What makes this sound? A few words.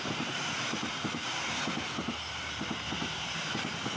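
passenger train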